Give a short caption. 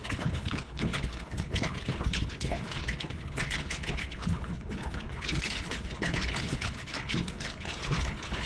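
Puppies eating kibble from plastic slow-feeder bowls: dense small clicks and rattles of kibble against the plastic, with chewing.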